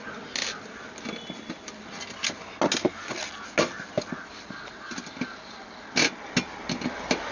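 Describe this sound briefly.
Screwdriver and fingers working the screws out of an amplifier's sheet-metal case.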